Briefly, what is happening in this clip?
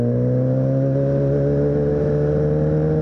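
Sport motorcycle engine heard from the rider's camera.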